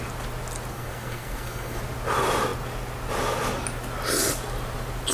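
Soba noodles in hot curry broth being slurped from a bowl in four short noisy sucks, the last the loudest, near the end. A faint steady low hum runs underneath.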